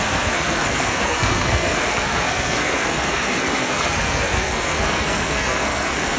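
Small mountain stream cascading over rocks, a steady, even rush of water.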